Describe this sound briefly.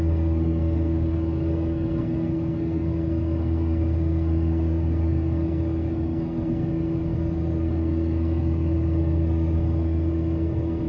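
CFM56-7B26 turbofan engines of a Boeing 737-900ER at climb power, heard inside the cabin over the wing.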